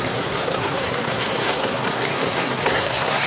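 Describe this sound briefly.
Whole chickens frying in hot oil in an open pressure-fryer pot: steady sizzling and bubbling over a faint machine hum.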